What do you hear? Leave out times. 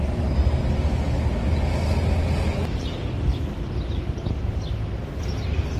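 Road traffic: vehicle engines running and passing.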